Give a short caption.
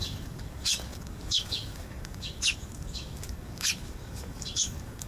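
Eurasian tree sparrow chirps.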